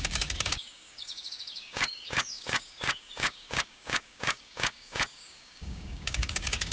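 Fast, dense clicking, then a quieter run of about a dozen evenly spaced ticks at about three a second. Near the end the fast clicking returns.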